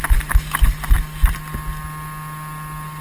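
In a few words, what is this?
footsteps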